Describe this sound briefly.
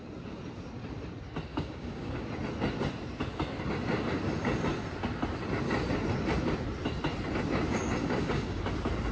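Electric commuter train running past over the station's tracks and points, its wheels clacking rhythmically on rail joints, with some wheel squeal.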